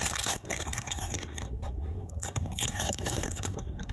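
A trading card pack's wrapper being torn and crinkled as it is pulled open: a loud rip in the first half-second, then quieter, scattered rustling and crackling as the cards come out.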